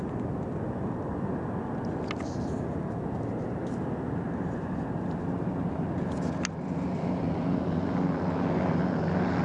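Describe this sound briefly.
Propeller engines of a Hunter UAV, a twin-engine push-pull drone, droning steadily on its landing approach.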